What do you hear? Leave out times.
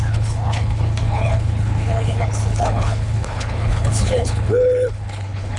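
Polaris side-by-side utility vehicle's engine running, a steady low drone, heard from the back seat of its cab.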